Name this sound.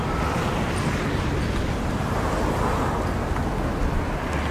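car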